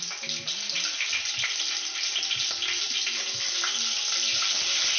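Hot oil sizzling and crackling with many small pops as green chillies fry in a mustard-seed, cumin and curry-leaf tempering in a steel pot, getting slightly louder toward the end.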